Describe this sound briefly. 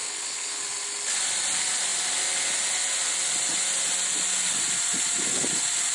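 Power drill running with a small twist bit, boring a hole through a zinc-plated metal plate held in a vise.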